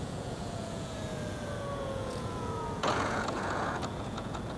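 Electric motor and propeller of an RC Super Decathlon model plane whining on reduced throttle, its pitch falling slowly as it comes in to land. About three seconds in there is a sudden loud rush of noise as the wheels touch down and roll on the paved runway, then a few light clicks.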